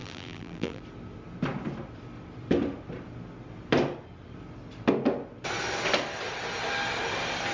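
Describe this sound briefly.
A series of knocks and clunks as decor items are set down on a cabinet top.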